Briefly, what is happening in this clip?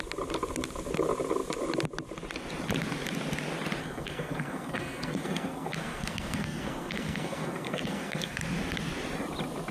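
Rain falling, with many sharp drops tapping close to the microphone.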